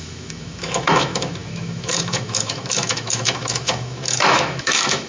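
Small hand ratchet clicking in quick runs as it tightens the mounting fastener of an LED bed light into a pickup's bed wall, with a sharper knock about a second in and another near the end.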